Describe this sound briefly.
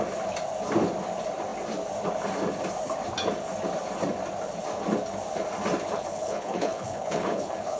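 Siemens iQ front-loading washing machine in the early wash stage, its drum turning with shirts tumbling inside.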